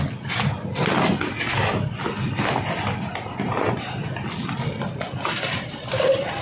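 A small hand shovel scraping and scooping damp compost from a plastic sack and tipping it into a fabric compost bag. It makes a series of irregular scrapes and rustles, about one a second.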